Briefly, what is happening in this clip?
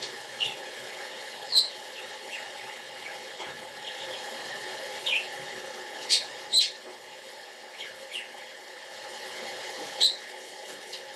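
Tap water running into a sink as a plastic mesh mat is washed by hand, with frequent short, high squeaks scattered through it.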